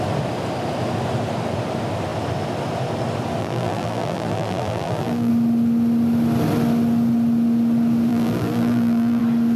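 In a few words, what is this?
jet engine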